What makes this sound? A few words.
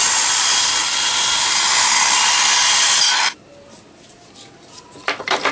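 band saw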